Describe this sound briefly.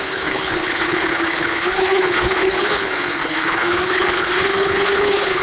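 FPV racing quadcopter's electric motors and propellers buzzing, heard from the onboard camera, the pitch rising and falling constantly with the throttle.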